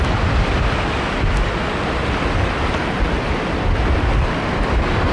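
Ocean surf washing over a rocky cobble shore, a steady hiss of waves, with some wind buffeting the microphone and a few faint clicks.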